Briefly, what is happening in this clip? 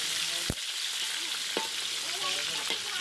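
Whole tilapia sizzling as they shallow-fry in hot oil in a wide metal karahi, a steady high hiss.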